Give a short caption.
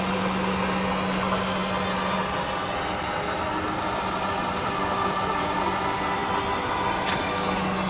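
Steady airliner cabin noise inside an Airbus A321-200.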